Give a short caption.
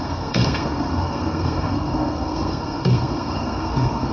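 Spinach stirred in a pan of boiling water: a low, steady bubbling, with a few sharp clicks of the spoon against the pan.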